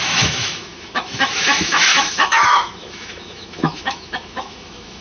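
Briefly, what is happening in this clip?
Chickens clucking.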